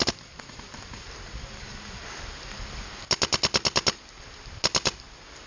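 Paintball markers firing in rapid bursts: a few quick shots right at the start, a string of about ten around the middle, and three or four more near the end, each burst at roughly a dozen shots a second.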